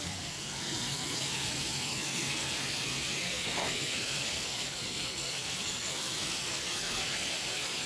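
A loud, steady, high-pitched hiss with no breaks, growing a little louder about half a second in.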